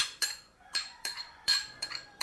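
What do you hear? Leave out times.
Metal spoon clinking against a glass bowl as chopped onions are scraped out of it into an aluminium pressure cooker.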